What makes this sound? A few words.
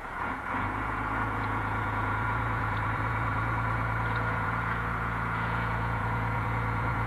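boat engine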